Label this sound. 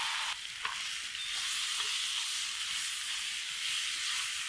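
frying food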